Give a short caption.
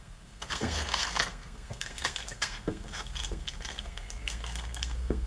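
Plastic packaging crinkling with a run of small clicks and taps as a hand handles bagged accessories and rummages in a polystyrene box.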